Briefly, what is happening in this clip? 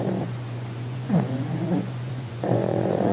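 Pug's rattling, snore-like breathing, the 'purring' of a relaxed flat-faced dog.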